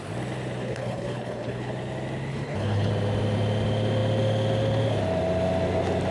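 Honda Gold Wing's flat-six engine pulling away and accelerating through the gears, with a faint whine that rises in pitch and jumps at each shift, about two and a half and four and a half seconds in. The engine gets louder from about two and a half seconds in.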